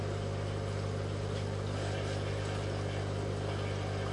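Steady low electric hum of an aquarium air pump driving the sponge filters.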